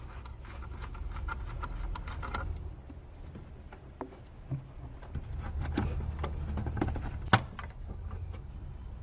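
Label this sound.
socket wrench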